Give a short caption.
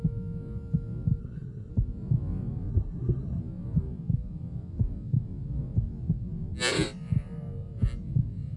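A hunter's footsteps through snow and tall grass, picked up by a camera mounted on the shotgun.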